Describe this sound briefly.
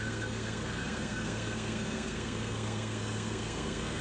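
Cub Cadet 3205 lawn tractor's engine running steadily at mowing speed while the tractor drives and cuts grass.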